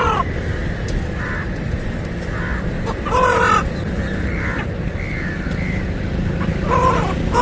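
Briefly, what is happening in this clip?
Black-headed gulls giving harsh, raucous calls.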